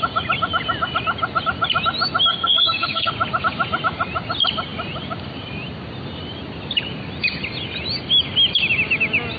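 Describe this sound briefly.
Wild birds calling over a faint outdoor background.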